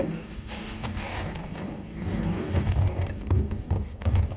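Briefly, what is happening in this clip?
Wet hands patting and pressing a layer of mashed potato into a metal baking pan: soft, uneven squishing and handling, with a few sharper taps.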